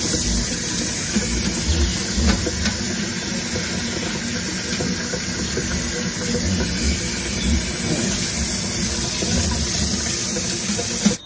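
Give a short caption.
Kitchen-sink pull-out sprayer running steadily, spraying water through a child's hair and into the sink.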